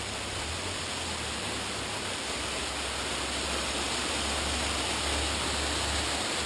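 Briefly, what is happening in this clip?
Small waterfall splashing down a rock face, a steady rush of falling water.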